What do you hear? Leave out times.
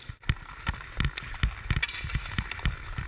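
Hockey skates carving and scraping on the ice.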